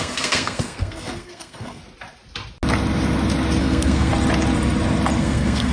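A mixed-breed dog's claws clicking and pattering on a wooden floor as it walks. About two and a half seconds in, this gives way to a steady low rumble with a few small clicks.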